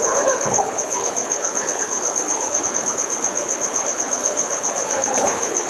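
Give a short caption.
An insect trills without a break at a high, steady pitch, in a fast, even pulse, over faint background sounds.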